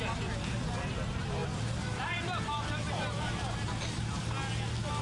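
V8 engines of a Chevrolet Camaro ZL1 and a Jeep Grand Cherokee SRT idling side by side at a drag-race start line: a steady, loud low rumble with no revving. Faint voices are heard in the background.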